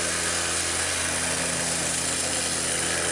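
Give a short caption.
A plate compactor's Honda 5.5 hp four-stroke engine is pull-started.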